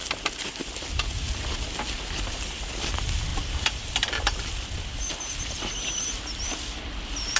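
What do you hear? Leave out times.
A camera dolly rolling along its track while crew walk over dry straw: irregular crunching clicks over a hiss and a low rumble.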